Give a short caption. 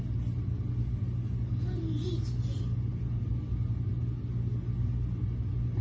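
A steady low rumble.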